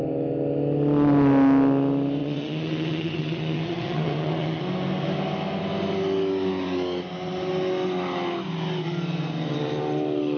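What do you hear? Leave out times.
Historic Formula Vee and Formula B single-seater race cars passing at racing speed.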